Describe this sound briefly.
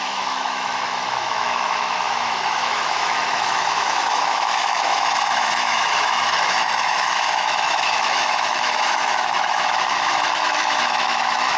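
An Oliver farm tractor's engine running hard under load while pulling a sled down a dirt track. Its pitch slowly sags as the pull goes on.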